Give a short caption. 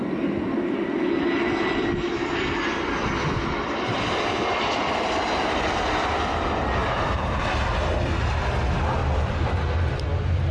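Airbus A320 jet airliner's engines, loud, as it touches down and rolls along the runway.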